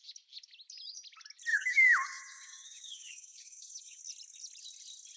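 Birdsong: scattered small chirps, then one loud whistled phrase that drops in pitch about one and a half seconds in, over a steady high insect trill that starts at about the same moment.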